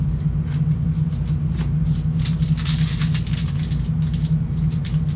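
Wrapper of a trading-card pack crinkling and rustling in gloved hands: a quick run of small crackles, thickest in the middle, over a steady low hum.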